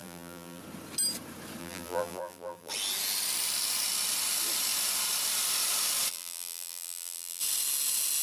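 Angle grinder spinning up about two and a half seconds in, then running steadily against the edge of a turning car brake disc, grinding off the worn lip at its rim. Before it, a quieter stretch with a single sharp click.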